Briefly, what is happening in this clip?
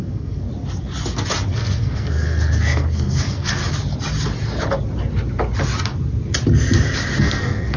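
Rustling and light clicks of a cross-stitch piece in a white plastic stitching frame being handled and set down, over a low steady rumble.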